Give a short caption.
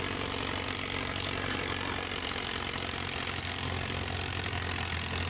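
Vintage tractor engine running hard under load as it pulls a weight-transfer sled.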